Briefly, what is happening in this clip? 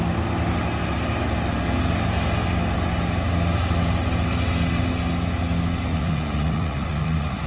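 250 hp New Holland 1900 self-propelled forage harvester running steadily under load as it picks up and chops windrowed hay, with a truck's engine running alongside.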